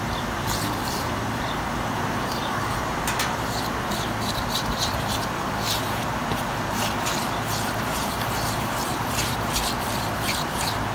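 A metal utensil stirring thick batter in a stainless steel mixing bowl: irregular clinks and taps of metal against the bowl over a steady background hiss.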